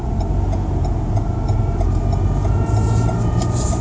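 Car engine and road rumble heard from inside the cabin while driving through a junction, with the engine pitch rising a little partway through as the car pulls away. A regular light ticking runs underneath, typical of the turn indicator during the left turn.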